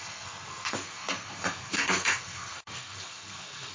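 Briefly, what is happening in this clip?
Steel spoon stirring a rice-and-spice mash in a steel bowl.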